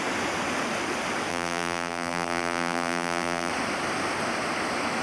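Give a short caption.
Steady rush of flowing water, even and unbroken, with a faint steady high tone above it.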